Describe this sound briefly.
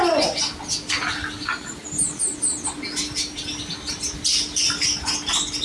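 Caged Gouldian finches singing: a quiet, scattered series of short high chirps and clicks.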